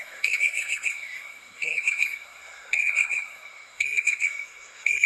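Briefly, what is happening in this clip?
Jacobin cuckoo (pied cuckoo) calling.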